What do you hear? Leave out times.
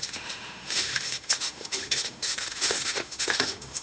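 Paper and cardboard being handled: rustles and crinkles as small paper cut-outs are pressed and glued onto a folded cardboard tube.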